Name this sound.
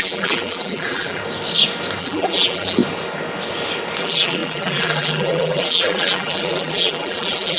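birds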